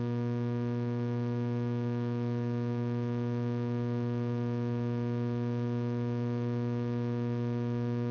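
Steady electrical mains hum with a stack of unchanging overtones, running evenly with no other sound over it.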